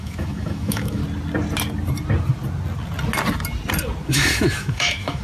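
Metal tools clinking and scraping against an alloy wheel rim as a dry-rotted tire is cut and pried off it: scattered sharp clinks, a short scrape, and the loudest knock about four and a half seconds in.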